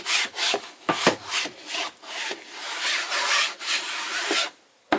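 A hand rubbing quickly back and forth over the back of a water-misted stretched cotton canvas, a rasping scrubbing in rapid strokes, done to tighten the loose fabric. The rubbing stops shortly before the end, followed by a single dull thump.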